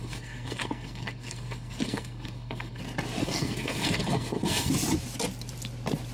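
Comic books and their paper and plastic being handled and shuffled: soft rustles and light taps, a little busier about two-thirds of the way in, over a steady low hum.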